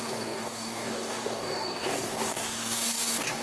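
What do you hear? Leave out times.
Vacuum cleaner running steadily with its crevice nozzle held to a bagless dust cup, sucking out the collected debris, which rattles and clicks sharply through the nozzle.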